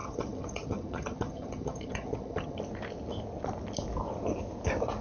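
Close-miked chewing and mouth clicks of a person eating kimchi fried rice with Spam. A spoonful goes into the mouth about four seconds in, and the chewing clicks come more often near the end.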